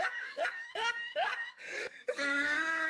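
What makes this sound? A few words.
laughter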